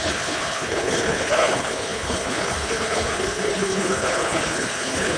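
Indistinct crowd chatter over a steady whirring hum.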